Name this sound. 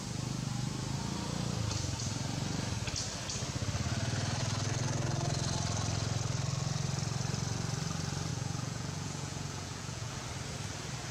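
vehicle engine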